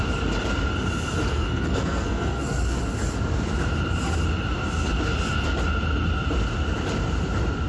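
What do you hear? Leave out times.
NYC Subway R179 train pulling out of an elevated station, its wheels rumbling on the rails under a high steady squeal that holds for most of the time.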